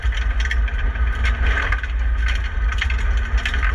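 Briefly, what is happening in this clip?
Inside the cabin of a BMW 318i E30 rally car at speed on a gravel road: the four-cylinder engine running hard with a heavy rumble, its pitch rising and falling with the throttle, over gravel noise from the tyres and many short clicks and rattles of stones and loose parts.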